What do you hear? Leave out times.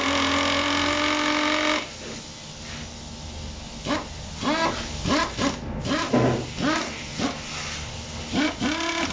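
Small handheld power driver running valve-body bolts on a U441E automatic transaxle.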